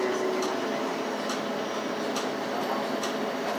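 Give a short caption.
Interior of a moving city bus.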